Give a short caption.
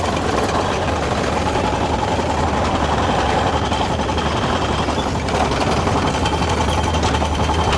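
Large Caterpillar crawler bulldozer working under load.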